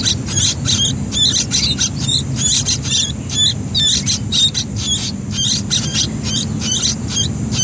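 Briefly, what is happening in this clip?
Nestling songbirds begging for food.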